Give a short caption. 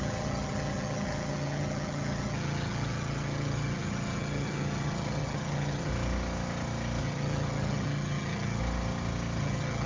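A motor engine running steadily with a low, even drone. The sound changes abruptly at a few points, as if several clips were joined.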